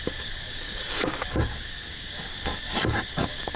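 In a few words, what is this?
cleaver chopping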